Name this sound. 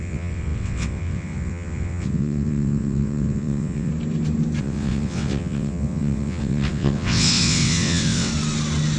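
motor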